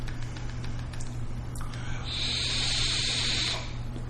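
Sub-ohm vape tank (Morpheus V2) being fired at 79 watts and drawn on: a hiss of air and vapour through the coil starts about two seconds in and lasts about a second and a half, over a steady low hum.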